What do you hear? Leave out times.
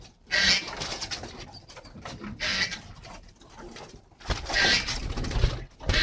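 Spotted doves cooing, with four short hissing bursts, the loudest sounds.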